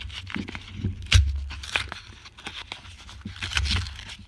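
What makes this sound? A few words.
paper wrapper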